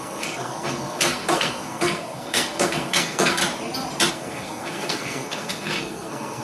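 Handheld butane torch flame hissing steadily as it is passed over wet acrylic paint, with a run of about ten sharp, irregular clicks in the middle.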